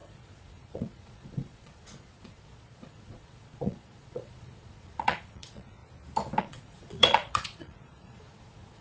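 Silicone spatula scraping and tapping against the inside of a stainless-steel mixer bowl: scattered soft scrapes and knocks, a few louder ones around four and a half and six and a half seconds in, with near silence between.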